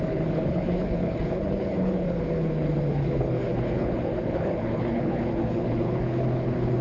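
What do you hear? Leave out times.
Citroën Saxo's four-cylinder engine, with a Pipercross air filter and a four-branch exhaust manifold, running hard at high revs, heard from inside the cabin.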